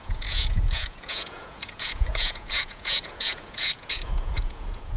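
Hand ratchet clicking at about three clicks a second as it turns a spark plug counterclockwise to unscrew it from the N54 cylinder head, with a few dull low knocks of the tool being handled. The clicking stops about four seconds in.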